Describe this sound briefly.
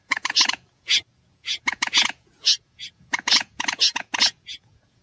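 Looped bird-lure recording of Mandar (common moorhen) and Berkik (snipe) calls.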